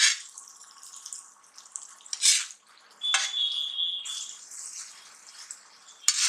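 A steel spoon stirring and scraping thick masala across a cast-iron tava, with a few sharp scrapes several seconds apart and a brief high squeal about three seconds in.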